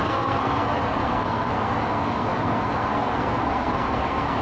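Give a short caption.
BR Class 33 diesel locomotive running as it approaches slowly.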